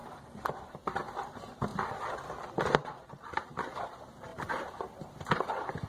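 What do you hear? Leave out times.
Irregular knocks, taps and rustling of hands-on food preparation, a pan and utensils being handled as chicken is seasoned.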